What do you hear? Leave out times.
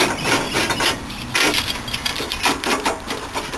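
Irregular clicks, scrapes and knocks of a screwdriver working at the sheet-metal straps and plastic fan shroud of a wrecked window air conditioner being pulled apart.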